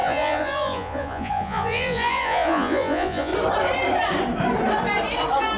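Several people talking at once: overlapping, indistinct chatter.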